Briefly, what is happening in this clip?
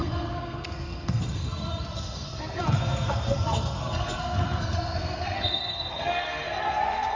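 Basketball being dribbled and bouncing on a hardwood court, a run of low thumps throughout, with players' voices carrying in a large hall.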